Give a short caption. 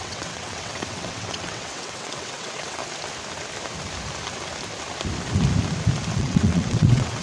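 Heavy rain falling steadily, an even hiss of drops on the river and foliage.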